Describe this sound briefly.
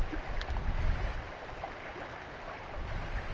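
Shallow trout brook flowing steadily around a wading angler.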